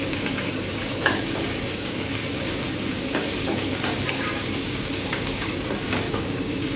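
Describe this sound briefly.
Sliced onion and vegetables sizzling in hot oil in a wok while being stirred with a wooden spatula. Scattered clicks and scrapes of the spatula against the wok run through it.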